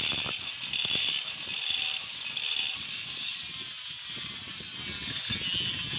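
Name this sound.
angle grinder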